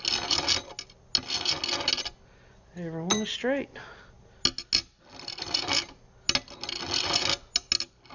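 Steel pushrods from an Oldsmobile 455 V8 rolled back and forth across a sheet of glass to check for bends: four rolling rasps of about a second each, with clicks as rods are set down and picked up. The slight roughness comes from the glass surface, not a bent rod; these rods roll straight.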